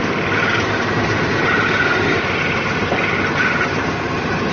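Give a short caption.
Homemade wood lathe running, with a turning tool working the rim of a spinning wooden bowl, giving a steady scraping noise.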